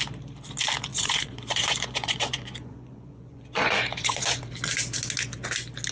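Small plastic sequins pattering as they are poured from a plastic tray into a holographic foil zip pouch, and the foil pouch crinkling as it is handled. There is a short lull about three seconds in, then a burst of crinkling and more rustling.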